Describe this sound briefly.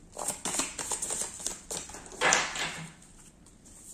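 Oracle cards being handled on a table: light taps and rustles.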